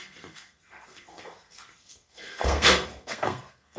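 Plastic parts of a split air conditioner's indoor unit being handled as its cleaned filters are fitted back: faint rustles and small knocks, with one louder clatter about three seconds in.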